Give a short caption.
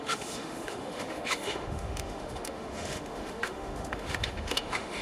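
A metal spoon clinking and scraping against a steel cooking pot and plate as curry is served, a string of sharp clinks over a steady background hiss.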